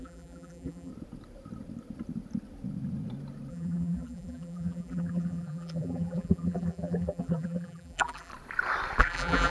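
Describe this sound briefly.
Muffled underwater rumbling and scattered knocks around a camera held by a freediver.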